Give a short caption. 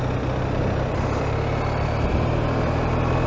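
BMW R 1250 RT boxer-twin motorcycle engine running steadily on the move, under a steady rush of wind and road noise.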